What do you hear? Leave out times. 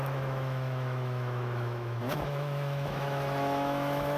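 Porsche 718 Cayman GT4 RS's naturally aspirated 4.0-litre flat-six under hard driving, heard from outside the car: the engine note climbs and falls with the revs, broken by about ten quick gear changes, some stepping the pitch down and some up.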